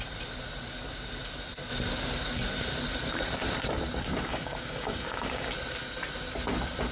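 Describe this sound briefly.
Kitchen utensils knocking against a stainless steel cooking pot.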